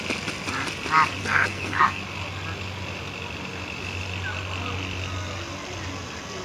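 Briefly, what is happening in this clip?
Domestic goose honking.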